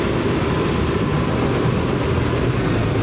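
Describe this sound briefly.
Mercedes-Benz 1626 coach's diesel engine running at low speed as the bus drives slowly up a ferry's loading ramp, in a steady, dense mechanical hum.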